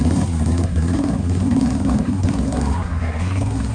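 Can-Am Outlander 570 ATV's V-twin engine running at low revs as the quad crawls off through grass, heard close to its exhaust with a steady low note.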